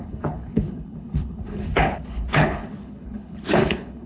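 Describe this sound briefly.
Kitchen knife chopping vegetables on a cutting board, the blade knocking the board.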